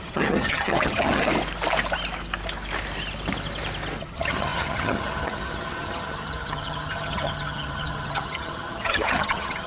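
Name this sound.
water splashing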